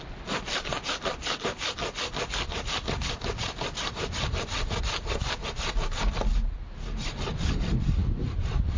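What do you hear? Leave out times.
Hand pruning saw cutting through a green sapling pole with fast, even rasping strokes.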